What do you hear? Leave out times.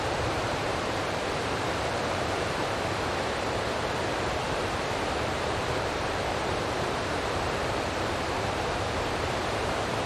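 Steady, unchanging rushing hiss of noise, even across low and high pitches, with no tones, knocks or speech.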